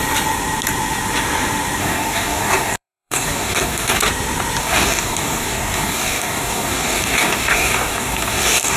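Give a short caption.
Scattered light clicks and clacks.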